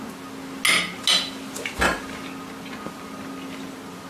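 Fork clinking against a plate while eating: two sharp clicks about a second in, then a few softer taps and a dull knock, over a faint steady hum.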